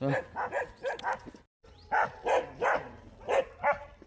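Dogs barking, a string of short separate barks with a brief gap before the middle; the loudest barks come in the second half.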